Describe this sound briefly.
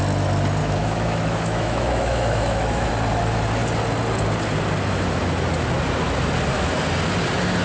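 Ferrari 599 GTO's V12 engine running steadily at low revs as the car moves slowly in traffic. It is loud and close, with general street traffic noise around it.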